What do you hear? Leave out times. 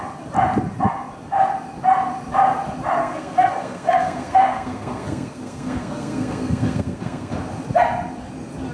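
15-inch-gauge steam locomotive Whillan Beck moving slowly through the station while shunting its coaches, its wheels clicking and clattering over the pointwork.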